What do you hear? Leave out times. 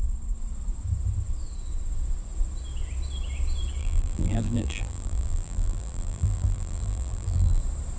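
Insects trilling in one steady, unbroken high-pitched tone, with a few short falling chirps over it.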